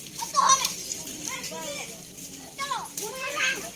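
Several children's voices calling and chattering in short, scattered shouts, with no clear words.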